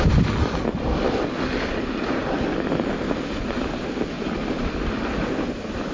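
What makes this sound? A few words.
bicycle tyres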